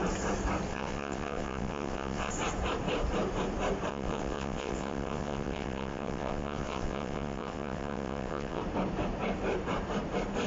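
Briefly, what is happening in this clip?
Steam locomotive chuffing in a steady, even rhythm as the train pulls away, growing gradually fainter.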